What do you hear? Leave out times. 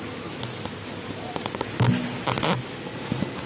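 Handling noises: scratchy scraping and rustling.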